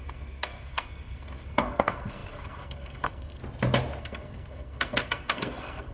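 Scattered clicks and light knocks of a metal security key turning in a kiosk enclosure's lock and of the enclosure and its hardware being handled on a tabletop, over a low steady hum.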